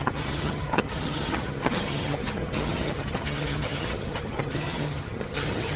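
Cordless electric screwdriver backing screws out of a flat-screen TV's back cover, its small motor running in short bursts, with light clicks and knocks from the screws and the plastic cover between them.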